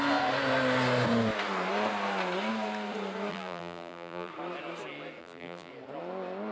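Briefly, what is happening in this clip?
Rally hatchback engine held at high revs as the car approaches, loudest with a rush of road noise. After an abrupt break, an engine revs up and down in quick waves as a car weaves through slalom cones.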